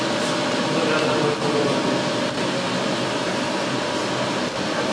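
Phaeton UD-3206H large-format inkjet printer running: a steady machine hum with a few faint ticks.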